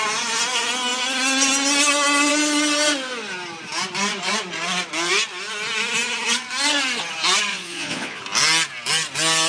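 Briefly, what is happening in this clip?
The small two-stroke gas engine of a 1/5-scale RC short course truck, revving up and down as it races around a dirt track.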